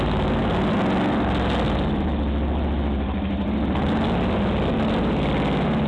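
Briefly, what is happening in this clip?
Cheetah race car's V8 with open velocity stacks idling loudly, its revs shifting a couple of times.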